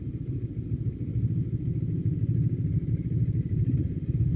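CFMoto NK motorcycle engine running steadily at low revs as the bike rolls slowly in traffic and pulls up to a stop.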